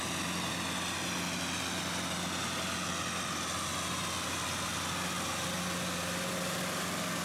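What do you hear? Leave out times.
Kubota M6040 tractor's diesel engine running steadily under load while its rear rotary tiller churns the mud of a flooded rice paddy.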